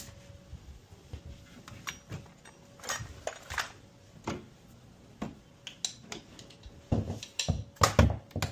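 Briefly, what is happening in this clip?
Tools and plastic cases being handled and rummaged through in a toolbox: irregular clicks, knocks and clatter of hard plastic and metal.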